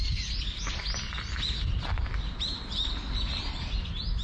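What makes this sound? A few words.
bird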